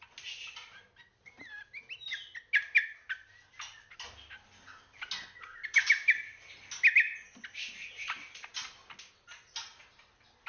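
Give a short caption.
A caged cucak kombo singing: loud, rapid trilled phrases repeated several times, with softer twittering chatter between them.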